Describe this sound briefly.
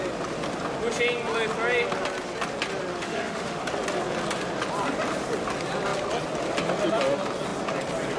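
Indistinct voices of several people talking at once in a large hall, with scattered small clicks and knocks.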